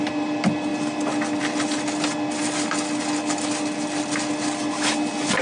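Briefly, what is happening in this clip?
Plastic-bagged products being handled and packed into a cardboard shipping box: plastic crinkling and scattered soft knocks and taps, over a steady hum.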